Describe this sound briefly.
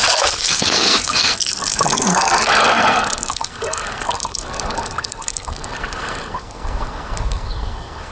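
Shallow water sloshing, trickling and dripping as mud and gravel are dug and sifted by hand.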